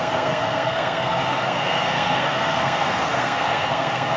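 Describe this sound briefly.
Embraer E175 airliner's twin turbofan engines running steadily at low taxi power as the jet rolls slowly along the runway: a constant jet rush with a thin high whine above it.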